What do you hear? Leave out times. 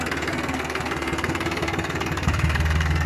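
Farm tractor's diesel engine running steadily at low speed.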